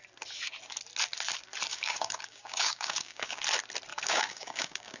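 Foil wrapper of a football trading-card pack being torn open and crumpled by hand: a run of irregular crinkling and crackling.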